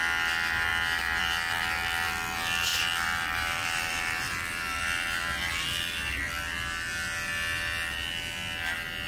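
Electric dog-grooming clippers running with a steady buzz as they shave the hair on a dog's face and muzzle, with one brief click about two and a half seconds in.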